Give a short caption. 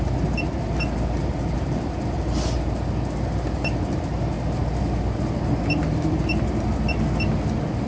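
Keypad of an RVLibro (Ristow) keyless RV door lock giving a short high beep with each key press, about nine beeps at uneven intervals, as a new combination is entered while programming the lock. A steady low rumble runs underneath.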